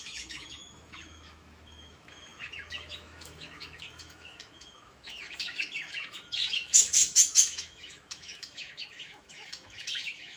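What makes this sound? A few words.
puppy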